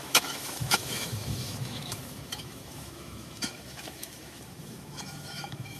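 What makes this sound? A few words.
digging bar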